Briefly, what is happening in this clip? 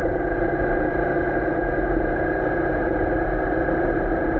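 Royal Enfield Interceptor 650's parallel-twin engine running steadily under way at about 4,000 rpm.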